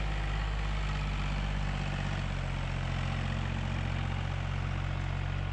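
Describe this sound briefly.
Tractor's diesel engine running steadily as it pulls a laser land leveler across the field.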